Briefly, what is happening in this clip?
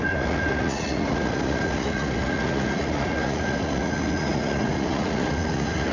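Freight train of multilevel autorack cars rolling past a level crossing: a steady rumble and clatter of steel wheels on rail.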